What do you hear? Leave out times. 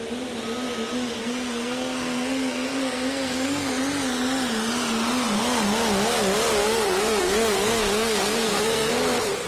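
Diesel pickup truck at full throttle during a pull, its engine held at high revs with the pitch wavering up and down while the noise builds.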